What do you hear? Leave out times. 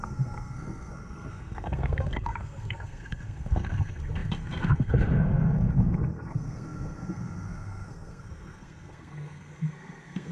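Scuba regulator breathing underwater: a hissing inhale.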